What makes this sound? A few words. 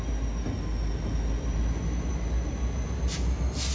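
freight train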